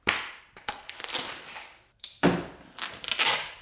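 Long fishing-rod shipping tubes being handled and knocked together: a sharp knock just after the start, a heavier bump about two and a half seconds in, then scraping and rustling as the tubes are shifted.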